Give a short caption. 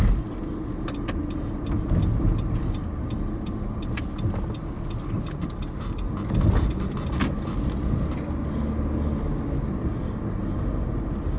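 Car driving on city streets: steady low road and tyre rumble with engine noise.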